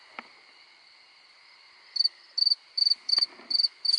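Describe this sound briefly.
Crickets chirping at night.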